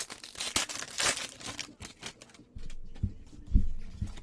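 Foil trading-card pack wrapper crinkling and cards clicking against each other as gloved hands open and sort them, with a couple of soft knocks later on.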